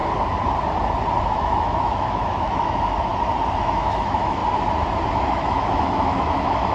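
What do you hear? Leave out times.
Kawasaki–CSR Qingdao Sifang C151B metro train in motion, heard inside the passenger car: steady running noise of wheels on rail.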